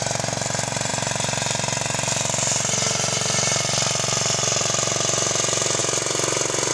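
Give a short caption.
Cub Cadet garden tractor converted to a tracked bulldozer, its engine running steadily with a rapid chattering beat as it pushes snow with its front blade.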